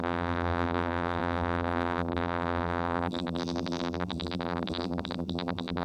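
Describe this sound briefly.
Birds chirping, faint.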